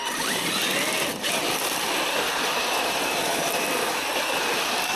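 Traxxas Maxx V2 RC monster truck driving on gravel: a faint high whine from its brushless electric motor over a steady hiss of tyres and loose gravel.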